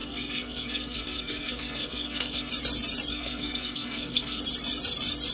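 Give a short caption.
Wire whisk scraping and swishing through warm yogurt in a stainless steel pot, in quick, continuous strokes.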